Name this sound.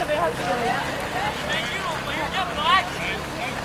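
crowd voices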